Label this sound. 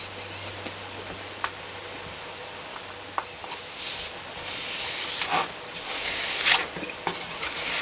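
scraping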